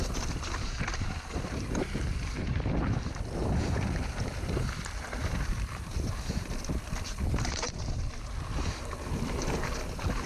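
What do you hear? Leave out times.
Wind buffeting the microphone as a mountain bike rolls over a loose gravel trail, with steady tyre rumble and the rattle of the bike. A few sharp knocks come through.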